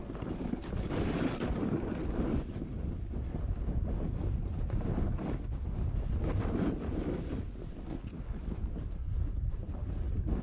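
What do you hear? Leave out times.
Wind rushing over a GoPro's microphone while a snowboard carves and scrapes over snow, the hiss of the edges surging with each turn.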